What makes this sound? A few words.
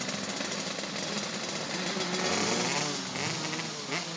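motorcycle engine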